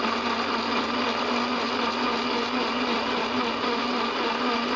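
Miyako countertop blender motor running steadily at speed, pureeing chillies, shallots and garlic into a paste.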